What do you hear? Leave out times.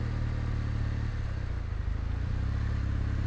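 Kawasaki W800's air-cooled parallel-twin engine running at a steady road speed.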